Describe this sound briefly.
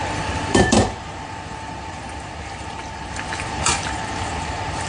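Spoon stirring and scraping the sauced macaroni mixture in cookware, over a steady hum.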